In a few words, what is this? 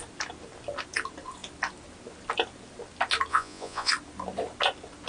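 chewing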